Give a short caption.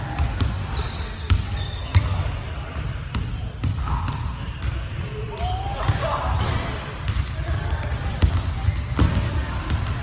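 Pickup basketball game in a gymnasium: a basketball bouncing on the hardwood floor in repeated sharp knocks, with players shouting and talking, all echoing in the large hall.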